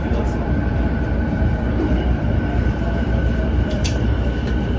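Interior running sound of a JR East E233-0 series electric train: a steady rumble of wheels on rail with a steady whine over it, and one sharp click about four seconds in.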